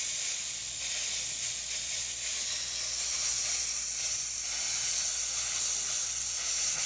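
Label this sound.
steamer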